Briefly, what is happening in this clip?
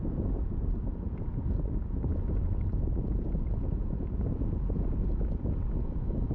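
A car driving on city streets: steady low road and engine rumble with no change in pace.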